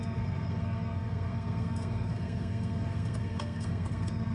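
Tractor engine idling steadily, with a couple of light metallic clinks of hand tools against the grain drill's disc assembly about three and a half seconds in.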